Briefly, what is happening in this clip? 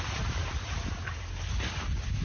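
Wind rumbling and gusting on the microphone, with faint voices in the background.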